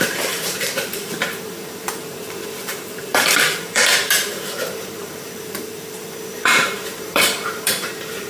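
A kitchen utensil scraping and knocking against a bowl as thick sponge-pudding batter is spooned into a dish: a few sharp clinks and scrapes, the loudest about three and a half and six and a half seconds in, between softer ticks.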